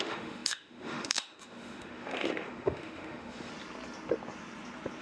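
A few sharp clicks and knocks of chopsticks and a soda can being handled, then a few small gulps as soda is drunk straight from the can.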